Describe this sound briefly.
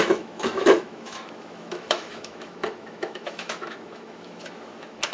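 Stainless steel mixing bowl and stand mixer parts being handled and fitted.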